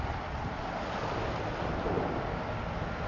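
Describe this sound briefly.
Wind buffeting the microphone over choppy bay water washing against rock riprap.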